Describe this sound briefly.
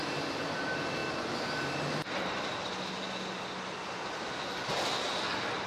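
Steady harbour noise at a ferry quay.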